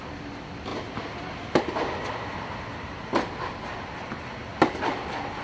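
Tennis balls struck with racquets and bouncing on a hard court during a forehand drill. There are three loud sharp hits about a second and a half apart, with fainter ball sounds between them.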